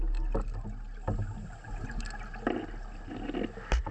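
Scuba diver's exhaled bubbles gurgling and rumbling underwater, heard through the camera housing, with a few scattered knocks of gear and one sharp knock near the end.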